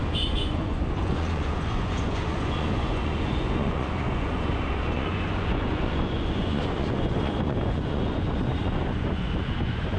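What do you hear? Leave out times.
Steady road traffic noise in a busy street.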